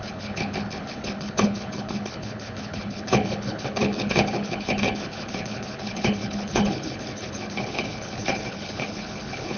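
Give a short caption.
Omega Stubby wood lathe running while a turning tool cuts the spinning resin-and-willow bowl: a continuous rapid scraping of the tool on resin over the machine's steady tones.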